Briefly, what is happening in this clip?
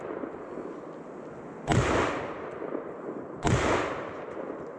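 Sig Sauer M400 AR-15 firing three single .223 shots.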